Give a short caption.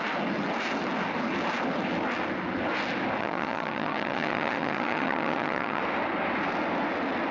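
Eurofighter Typhoon's twin EJ200 turbofans running on afterburner: a loud, steady jet roar overhead.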